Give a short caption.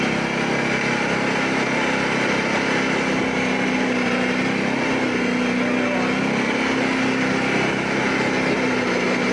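Quad (ATV) engine running as it drives along a snowy trail, its pitch mostly steady with small rises and dips as the throttle changes.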